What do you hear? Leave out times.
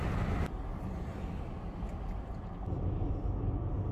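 Road noise heard from inside a moving car.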